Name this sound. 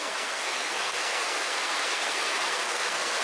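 river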